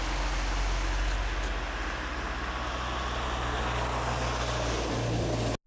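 Steady outdoor background noise with a low rumble, cutting off suddenly near the end.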